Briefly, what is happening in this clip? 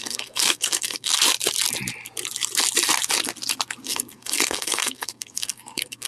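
Packs of trading cards being torn open: foil wrappers ripping and crinkling in quick irregular bursts.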